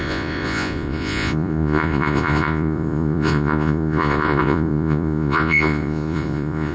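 Light clicks and taps in quick clusters, about one and a half to four and a half seconds in, over a steady low hum.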